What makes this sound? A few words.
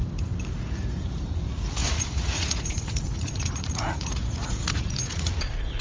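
dog collar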